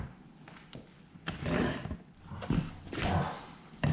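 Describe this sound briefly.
Plastic packing bags and wrap crinkling and rustling as they are pulled out of a clear plastic container and handled.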